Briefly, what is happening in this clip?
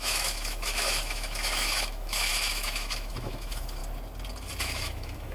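Irregular crackling over a steady low hum inside a car waiting at a traffic light.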